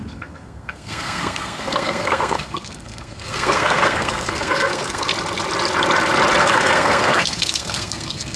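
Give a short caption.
Water from a garden hose's trigger spray nozzle rushing into a tractor radiator, flushing the vinegar out of the cooling system. After a few clicks of handling the nozzle.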